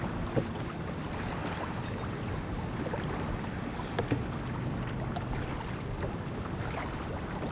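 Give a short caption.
Wind noise on the microphone and water rushing along the hull of a sailboat under way, a steady hiss.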